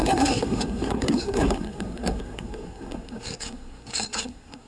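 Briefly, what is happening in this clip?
Model plane's landing-gear wheels rolling over rough asphalt, a dense rumble heard close from on board. It fades as the plane rolls to a stop.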